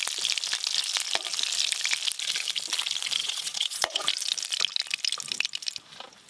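Rohu fish steaks sizzling in hot mustard oil in a metal wok, with sharp clicks of the metal spatula against the wok as the pieces are lifted out. The sizzling dies away about five and a half seconds in.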